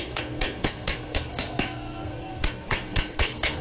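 Hammer tapping a steel tubular driver over a Corvair transaxle's input shaft, seating the new split ring in the bell housing: sharp metallic taps about four a second, pausing briefly about halfway through, then resuming.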